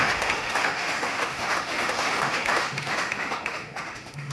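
Comedy club audience applauding, many hands clapping at once, with a few voices mixed in. The applause fades near the end.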